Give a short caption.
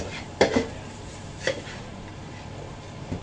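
Spatula scraping and knocking against a wok while stir-fried minced pork with basil is scooped out into a bowl: irregular scrapes and clinks.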